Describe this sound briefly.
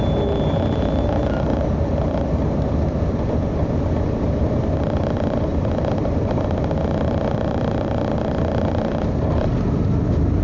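On-board sound of a 2002 MCI D4000 coach's Detroit Diesel Series 60 diesel engine.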